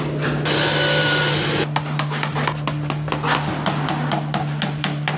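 Farrier's hammer driving a horseshoe nail into a hoof in quick, light, even taps, about five a second, starting about one and a half seconds in after a hiss. A steady low hum runs underneath.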